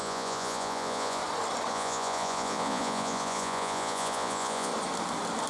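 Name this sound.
model train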